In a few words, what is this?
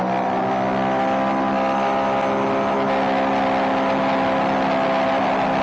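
boat engine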